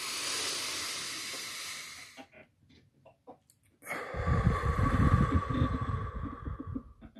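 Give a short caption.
A man breathing deeply and forcefully in a breathing exercise meant to make him light-headed: three long breaths.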